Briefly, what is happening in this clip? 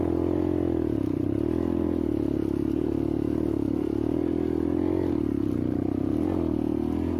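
Honda CRF trail motorcycle's single-cylinder four-stroke engine running as it is ridden along a dirt trail, its pitch rising and falling with the throttle.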